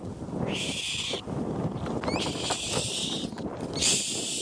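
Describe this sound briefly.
Wind buffeting the microphone and rustling the leaves and branches of a small tree, a steady rushing noise.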